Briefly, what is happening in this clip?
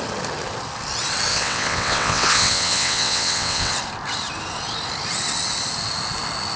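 HPI E-Firestorm 10T RC truck's brushless motor and gears whining high at speed.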